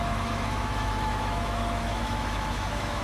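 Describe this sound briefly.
Several escort sirens sounding at once, switching between slow rising and falling wails, fast yelps and warbles, over the low running of a heavy truck's diesel engine.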